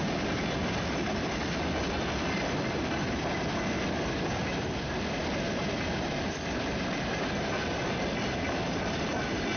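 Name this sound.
freight train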